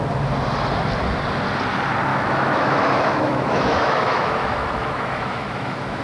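A 4x4 truck's engine running steadily under a rushing noise.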